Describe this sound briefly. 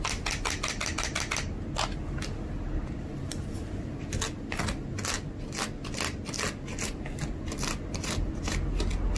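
Small plastic clicks and scrapes as a plastic spatula stirs candy cheese mix in a thin plastic tray.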